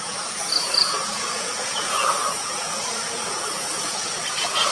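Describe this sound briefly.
Insects chirping steadily in forest.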